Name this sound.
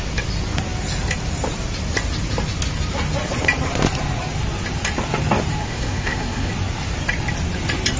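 rooster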